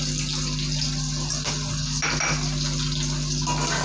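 Drumstick pieces sizzling in hot oil in an aluminium kadai, with a few sharp clinks of a metal spoon and spatula against the pan, the loudest about two and a half seconds in. Near the end the sizzling grows busier as the pieces are stirred.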